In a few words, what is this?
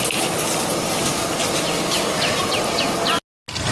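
outdoor ambience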